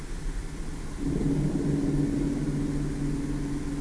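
Low rumbling drone. About a second in, two steady low humming tones come in and hold, like a struck gong left to ring.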